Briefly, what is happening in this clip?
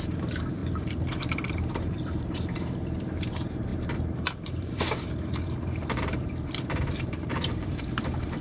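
Outrigger boat's engine running steadily, a low hum, with scattered clicks and scrapes of spoons and hands on plates and a metal pot as the men eat.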